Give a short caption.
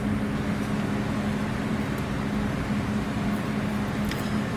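Steady machine hum with a low held tone.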